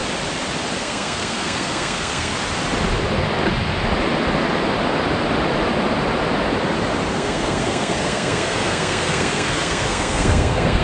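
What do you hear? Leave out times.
Steady rushing of creek water flowing down its bed, its level shifting abruptly a few times.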